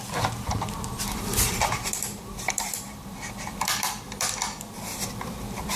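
Logitech M705 Marathon wireless mouse being handled, giving a string of small, sharp plastic clicks and taps at irregular intervals, some in quick pairs.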